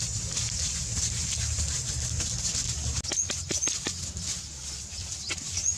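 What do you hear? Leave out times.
Hands slapping and packing wet mud.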